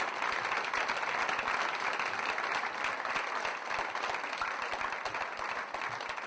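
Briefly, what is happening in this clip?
Audience applauding.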